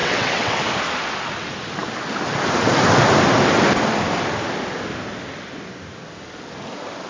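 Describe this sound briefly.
Ocean surf: waves breaking and washing in.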